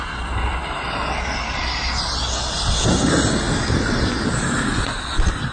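A handful of lit mini firework fountains hissing as they spray sparks, with two sharp cracks about five seconds in.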